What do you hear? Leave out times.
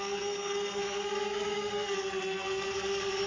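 Small multirotor drone's electric motors and propellers whining steadily, heard close up from the drone's onboard camera; the pitch dips and rises slightly a few times as the flight goes on.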